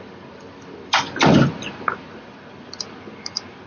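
Computer mouse clicking faintly: a quick pair of clicks just after the start, then two more pairs about three and three and a half seconds in. A short rushing noise about one and a half seconds in is louder than the clicks.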